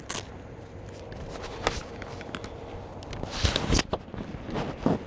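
Close rustling and scattered clicks and knocks from fishing gear or clothing handled right against the microphone, loudest about three and a half seconds in.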